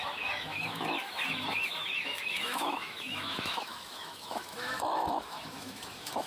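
Domestic hen sitting on a straw nest, clucking in short low notes with quick high chirps over them, then a short loud burst and, near the end, one long drawn-out pitched call.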